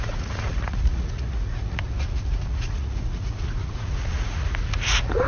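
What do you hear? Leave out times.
Six-week-old German Shepherd puppies playing and scuffling over a rope toy.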